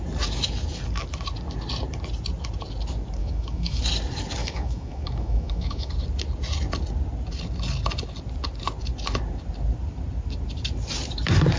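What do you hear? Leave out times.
Small metal parts of a bicycle rear derailleur handled with gloved hands during greasing and reassembly: faint rustling and light clicks.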